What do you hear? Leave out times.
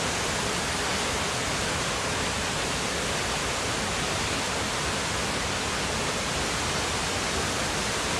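Godafoss waterfall: a broad curtain of river water plunging over a horseshoe-shaped cliff into a pool, a steady, unbroken rush.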